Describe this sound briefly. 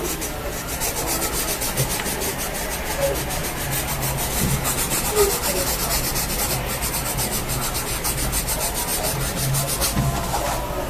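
Colored pencil scratching and rubbing on a paper coloring-book page as an area is shaded in, faint and continuous.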